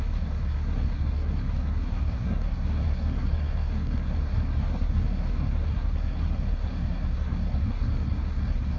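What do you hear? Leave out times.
Motorcycle engine running while riding on a gravel road, under heavy low wind rumble on the camera microphone.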